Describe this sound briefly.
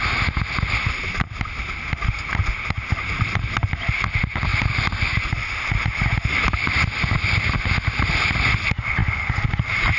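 Wind buffeting the action camera's microphone and water rushing and slapping against a Fanatic Falcon windsurf board planing over chop, with many small knocks from the hull hitting the waves.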